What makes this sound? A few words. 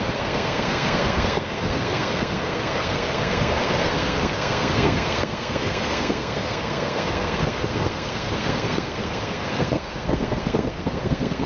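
dam spillway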